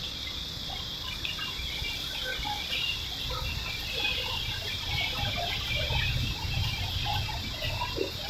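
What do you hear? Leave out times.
Outdoor ambience: a steady, high insect drone over a low rumble, with faint scattered chirps.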